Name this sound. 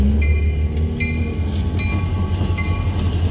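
crossing bell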